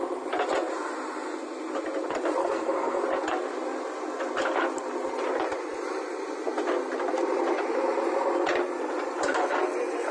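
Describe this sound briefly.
JCB 3DX backhoe loader's diesel engine running as the backhoe digs, with scattered sharp knocks and clanks from the bucket and soil.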